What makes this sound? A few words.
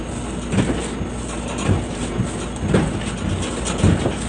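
dough kneading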